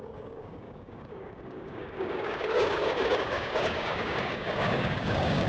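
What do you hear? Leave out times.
B-1B Lancer bomber's four jet engines on a flyby.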